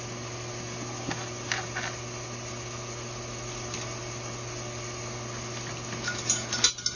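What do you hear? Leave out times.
Light metallic clicks and clinks of small carburetor parts and screws being handled on a Holley 4000 four-barrel carburetor, scattered and sparse.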